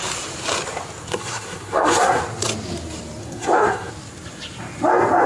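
A German Shepherd puppy sick with parvo cries out three times, in short pitched yelps, while a drip runs in under its skin. The cries are typical of a puppy that is restless and upset during the drip.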